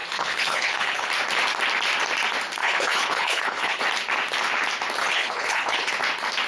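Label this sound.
applause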